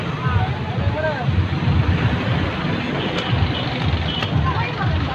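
Street traffic: vehicle engines running close by in a steady rumble, with snatches of people's voices.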